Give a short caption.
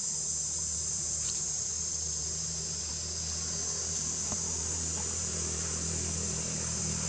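A steady, high-pitched drone from a chorus of insects that goes on without a break.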